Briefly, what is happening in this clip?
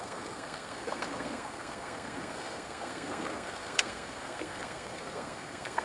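Shallow river running over stones in a steady rush of water, with a few faint clicks scattered through it.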